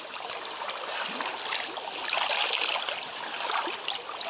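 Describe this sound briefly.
Small sea waves washing in and out over a pebble shore, the water splashing and trickling among the stones and rising and falling in irregular surges.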